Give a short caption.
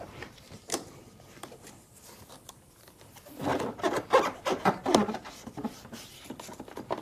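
Gloved hands wiping a motorcycle's painted plastic fairing with an alcohol pad: soft, irregular rubbing and rustling.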